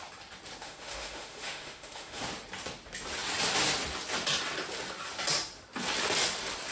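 Plastic courier mailing bag rustling and crinkling as it is cut and pulled open by hand, with several sharper, louder crackles in the second half.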